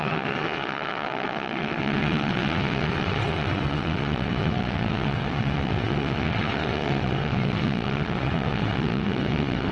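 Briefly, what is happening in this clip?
Airliner engines running loud.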